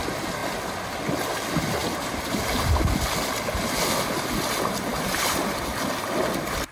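Legs wading through a shallow river, splashing and churning the water, over the steady rush of the flowing stream. The water sound stops abruptly near the end.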